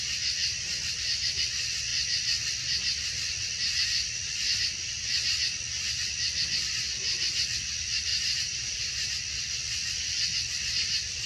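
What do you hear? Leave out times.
A steady chorus of night insects chirring, a dense high trill with a fast pulse, over a low steady rumble.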